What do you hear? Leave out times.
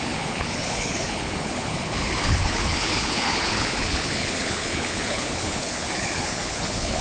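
Rushing water of a stream pouring over rocks and a waterfall.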